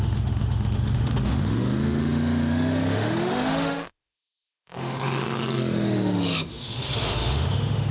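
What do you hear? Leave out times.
Twin-turbo 427 ci LS V8 of a drag Camaro revving hard in a burnout, its slicks spinning.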